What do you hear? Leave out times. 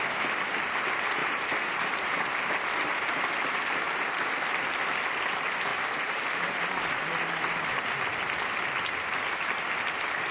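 Large concert audience applauding steadily, a dense unbroken clapping, as an orchestral piece ends.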